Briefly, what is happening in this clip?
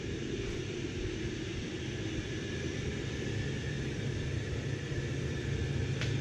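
Steady hum and hiss of a running snowmelt heating plant (gas boilers firing and circulator pumps moving water through the floor-loop manifold), with a few faint clicks.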